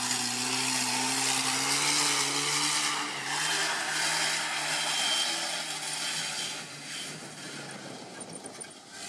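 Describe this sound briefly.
A V8-engined UAZ off-roader's engine revving hard on a sprint run.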